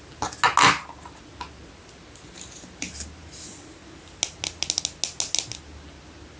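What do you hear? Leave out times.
Small plastic toy pieces clicking and tapping as they are handled and set down.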